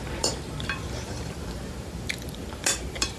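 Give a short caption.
Close-up eating sounds of a person eating with her fingers from a glass plate: quiet chewing broken by about eight sharp smacking clicks of mouth and lips.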